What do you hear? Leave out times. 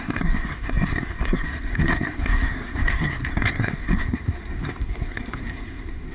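Strong, gusty wind buffeting the microphone, with frequent irregular footsteps on a gravel track.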